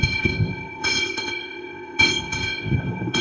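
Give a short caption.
Level-crossing warning bell.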